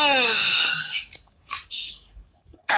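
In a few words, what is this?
voice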